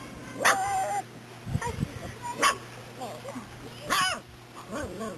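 Doberman puppies yelping and barking: three short, high-pitched yelps, about half a second in, near the middle and again a little later, with softer puppy whines and a child's voice between them.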